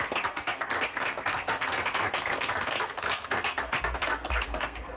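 Applause: many hands clapping, thinning out near the end, with a few low thumps in the last second or so.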